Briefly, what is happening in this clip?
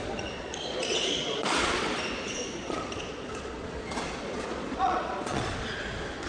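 Badminton rally.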